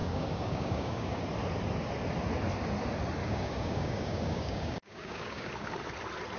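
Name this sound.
water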